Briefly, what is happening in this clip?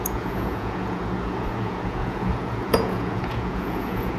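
Light clicks and taps of clear plastic RJ45 connector plugs handled in the fingers.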